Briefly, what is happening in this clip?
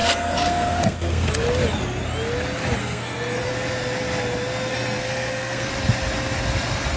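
Bissell Zing bagless canister vacuum running with a steady motor whine that dips in pitch several times.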